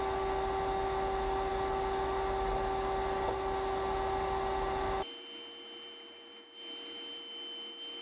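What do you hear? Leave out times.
Router in a router table spinning a raised panel bit: a steady high whine with a rush of air.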